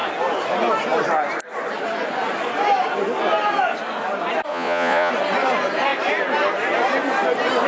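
Many people talking at once in a large hall: a dense, overlapping crowd chatter, with two brief dropouts about one and a half and four and a half seconds in.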